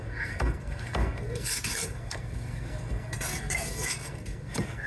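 Knife chopping fish on a cutting block: three chops about half a second apart, then the blade scraping and clinking, and one more chop near the end.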